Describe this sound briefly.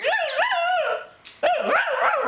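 Shih tzu 'yelling': two drawn-out, wavering howl-like yowls.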